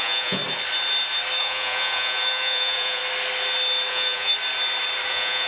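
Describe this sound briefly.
Revlon One-Step hot-air brush blow-drying hair: its motor and fan run steadily, a rush of air with a constant high whine.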